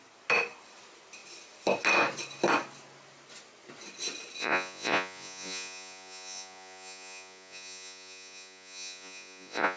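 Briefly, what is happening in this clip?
Cut red cedar blocks set down and handled on a wooden workbench.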